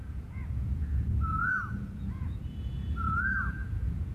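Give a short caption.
A bird calling over and over.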